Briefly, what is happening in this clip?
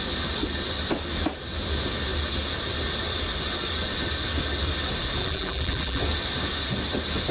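Passenger train running along the track: a steady rumble of wheels on rail under a constant high hiss, with a few faint knocks.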